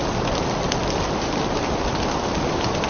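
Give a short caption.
Rain falling steadily: an even hiss with scattered sharp drop ticks.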